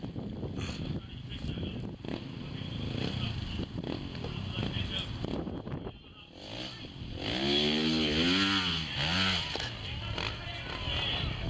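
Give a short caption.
Crowd chatter around a trials motorcycle.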